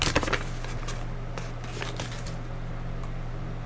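A steady low electrical hum with a few faint clicks, several in the first half second and a couple more a second or two later.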